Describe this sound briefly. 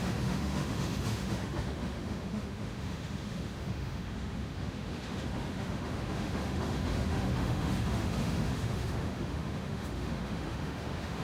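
Freight cars of a mixed freight train rolling past close by: a steady rumble of steel wheels on rail with a rapid, rhythmic clickety-clack, swelling slightly and easing as different cars go by.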